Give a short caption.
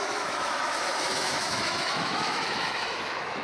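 Engine of a small model sport jet in flight.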